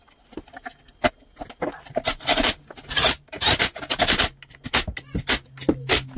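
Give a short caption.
Metal tools and engine parts clattering and scraping, in two busy spells of sharp knocks, over a faint low steady hum.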